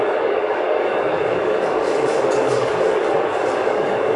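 Steady hiss of FM radio static from the ground-station transceiver's speaker, with no station being received: the signal from the space station has gone.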